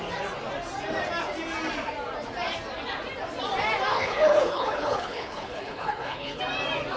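Many overlapping voices chattering around a football pitch, with no clear words, and one louder call about four seconds in.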